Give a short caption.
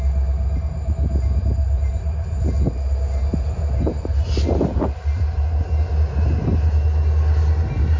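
Diesel freight locomotives approaching slowly, their engines rumbling and growing steadily louder.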